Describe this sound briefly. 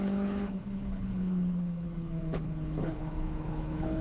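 Rally car engine heard from inside the cabin at stage speed. The revs are held high for long stretches and dip and pick up again several times.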